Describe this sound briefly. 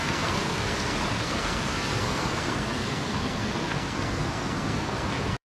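Steady rushing of flowing river water, a loud even hiss.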